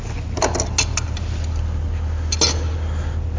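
Metal hand tools, wrenches, clinking as they are handled: three quick sharp clinks about half a second in, then one more about a second and a half later, over a steady low hum.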